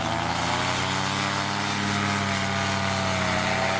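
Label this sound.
paramotor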